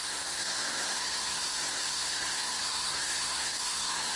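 FPV quadcopter's motors and propellers whining loudly under a dense hiss, the pitch wavering up and down as the throttle changes.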